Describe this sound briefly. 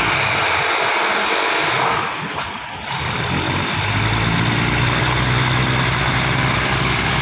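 Diesel multiple-unit train pulling away under power, its engines running loud and steady with a hiss of mechanical noise.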